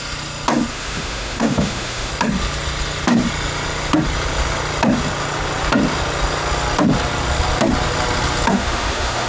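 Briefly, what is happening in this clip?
Machete chopping bamboo.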